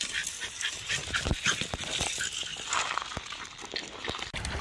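Staffordshire bull terrier running through dry leaves and brush: rustling and crackling with scattered snaps and footfalls, and one louder thump about one and a half seconds in. Near the end a steady low rush takes over.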